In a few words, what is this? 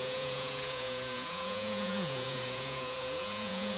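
vacuum cleaner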